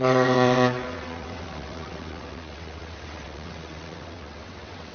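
A ship's horn sounding one short, loud blast, followed by a long fading echo over a steady low hum.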